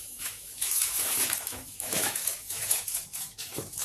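Rustling and crinkling of a clear plastic document sleeve and papers being handled, in irregular scrapes.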